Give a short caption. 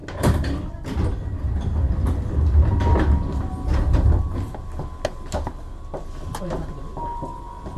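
Passenger doors of a Keihan 7200 series train sliding open at a station stop.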